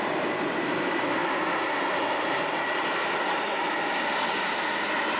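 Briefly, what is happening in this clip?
Jet engines of a Boeing 737-800 airliner running as it moves along the ground close by: a loud, steady roar with a whine.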